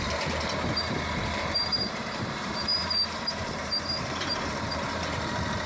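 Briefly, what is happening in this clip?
Fiat-Allis 14-C crawler bulldozer's diesel engine running under load as it pushes and levels loose earth. Short clanks and squeaks from the steel tracks and blade come through now and then.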